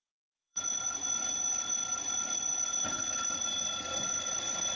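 Twin-bell alarm clock ringing loudly and continuously: a steady, high metallic ring that starts suddenly out of silence about half a second in.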